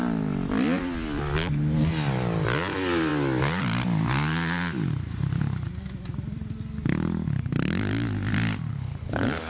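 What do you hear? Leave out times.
Motocross bike engines revving hard and chopping off, the pitch rising and falling again and again as the bikes accelerate and back off over jumps.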